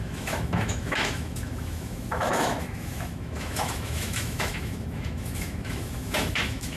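Items being handled and set down on a glass counter top: a series of short clunks, scrapes and rustles, the loudest about two and a half seconds in and again near the end.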